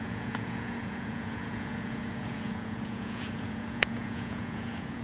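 John Deere S670 combine harvester running in the field: a steady drone with a constant low hum. A light click about half a second in and a sharp click about four seconds in.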